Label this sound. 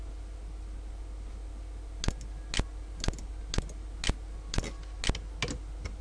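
computer clicks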